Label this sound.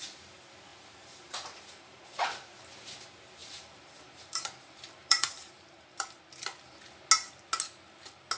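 spoon and bowl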